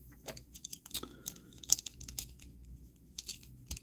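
Small hard-plastic toy parts clicking and tapping as they are folded and snapped into place by hand: an irregular run of light clicks, the sharpest about two seconds in, as a Takara Tomy Job Braver mini robot is converted into its police-car mode.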